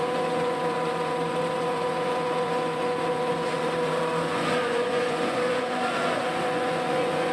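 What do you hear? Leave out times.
Claas self-propelled forage harvester chopping standing maize, with a tractor pulling the silage trailer alongside: a loud, steady machine drone made of several held tones.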